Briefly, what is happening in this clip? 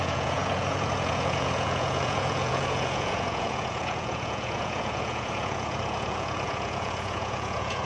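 Shibaura SD2200 farm tractor's diesel engine running steadily as the tractor drives along on steel cage wheels.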